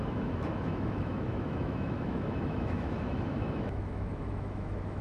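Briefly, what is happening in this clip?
Steady industrial rumble and hiss with faint high whines held throughout.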